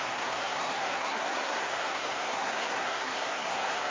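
Steady rushing-water noise, an even hiss with no breaks or rhythm.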